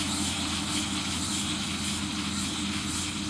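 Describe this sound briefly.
John Deere tractor running steadily while pulling a working Lely Welger RPC 445 Tornado combined round baler and bale wrapper: a continuous machinery drone with a hissing top, easing off a little as the rig moves away.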